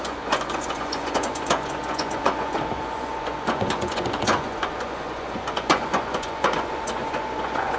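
Irregular light clicks and knocks as an industrial vacuum's motor deck is lowered and seated onto its collection drum, over a steady faint tone.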